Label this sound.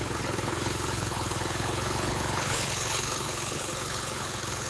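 mini bike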